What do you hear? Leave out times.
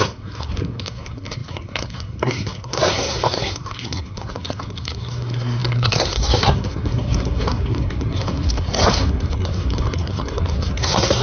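Shih Tzu nibbling and chewing at the fur of its own leg to relieve an itch: irregular soft crunching bites, with a few louder snaps.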